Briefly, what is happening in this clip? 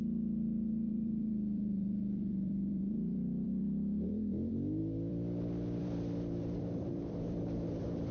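2017 Polaris Sportsman XP 1000 ATV's twin-cylinder engine running under throttle as it is ridden over dirt.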